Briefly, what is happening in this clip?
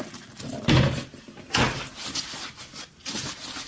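Handling noises at a kitchen sink as a soldered stained glass piece is cleaned.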